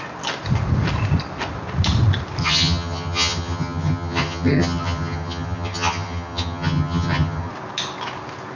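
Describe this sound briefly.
A person chewing and crunching tortilla chips loaded with nacho dip: sharp crunches throughout.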